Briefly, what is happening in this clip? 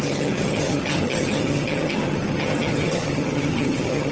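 Steady low rumbling room noise in a cafe, with a few faint clicks and short faint tones over it.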